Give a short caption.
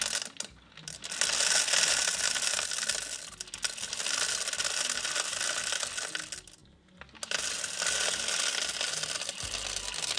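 Coarse dishwasher salt poured from a cardboard box through a funnel into a dishwasher's salt reservoir.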